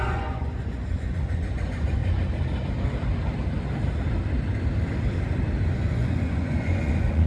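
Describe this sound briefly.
Norfolk Southern GE diesel locomotives sounding their horn for a grade crossing.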